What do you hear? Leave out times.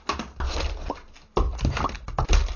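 Packaging being unpacked from a cardboard box: paper booklets and foam inserts shuffled, a plastic-bagged unit lifted out with crinkling plastic, and irregular soft thunks of things against cardboard.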